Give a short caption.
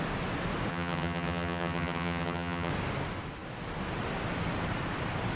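Waterfall plunging into a pool.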